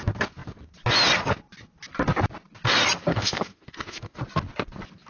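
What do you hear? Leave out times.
Handling noises at a workbench.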